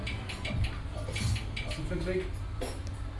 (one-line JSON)
{"title": "Berlin, Plänterwald, S-Bahncafe", "date": "2011-10-09 14:25:00", "description": "small pub at s-bahn station Plänterwald, a bit depresive atmosphere here. the station seems to be out of service.", "latitude": "52.48", "longitude": "13.47", "altitude": "32", "timezone": "Europe/Berlin"}